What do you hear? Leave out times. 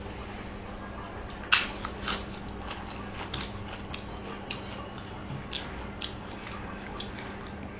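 Close-up eating sounds: chewing and wet mixing of rice and dal by hand on a plate.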